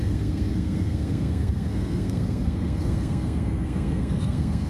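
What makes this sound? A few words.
jet engine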